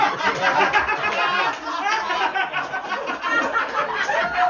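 Audience laughing and chattering, many voices at once, dying down near the end.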